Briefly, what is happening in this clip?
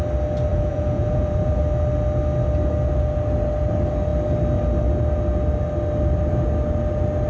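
Inside the cab of a locomotive running light: a steady low rumble and hum from the moving locomotive.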